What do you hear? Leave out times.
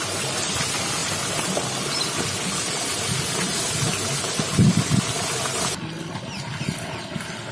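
Small masala-coated red snapper (sankara meen) frying in hot oil in a small pan, a loud steady sizzle.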